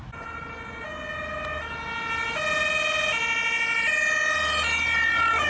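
Two-tone German emergency siren (Martinshorn) on an ambulance, stepping between a high and a low note about every three-quarters of a second and growing louder as it approaches. Near the end the pitch slides down as the ambulance passes, with its engine heard underneath.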